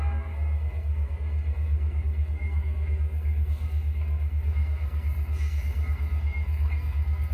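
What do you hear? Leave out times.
Diesel commuter train approaching the station.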